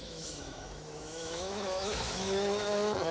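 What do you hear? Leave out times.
Ford Fiesta rally car driven flat out past on a loose gravel stage.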